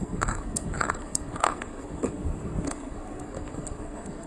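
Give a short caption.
Close-miked biting and chewing of crispy fried sticks.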